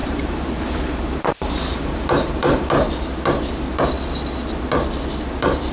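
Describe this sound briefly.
Stylus writing on an interactive display screen: faint, irregular taps and light scrapes of the pen tip on the glass as words are written by hand.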